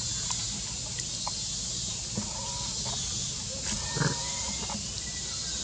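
Macaque giving a brief vocal call about four seconds in, over a steady outdoor hiss with scattered small clicks and rustles of dry leaves.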